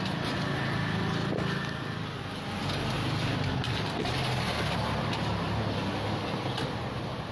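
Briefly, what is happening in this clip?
A motor vehicle engine idling steadily.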